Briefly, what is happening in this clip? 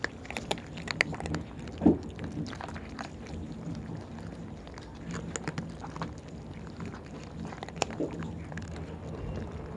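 A cat eating dry kibble: irregular crunches and clicks of chewing.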